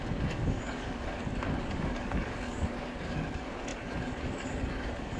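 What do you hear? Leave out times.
Bicycle riding on paved road, heard from a handlebar-mounted camera.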